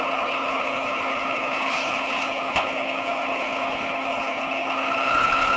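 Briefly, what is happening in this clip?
Small machine tool running with a steady whine while it cuts an aluminium workpiece clamped in a vise.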